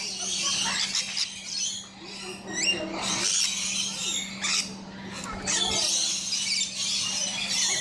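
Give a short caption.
A flock of rainbow lorikeets screeching and chattering without pause, a dense high-pitched din of overlapping calls, over a steady low hum.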